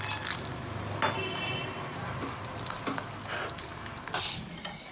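Fingers stirring gram-flour (besan) and water into a thin batter in a glass bowl: soft, irregular wet stirring noise, with a sharper tap about a second in.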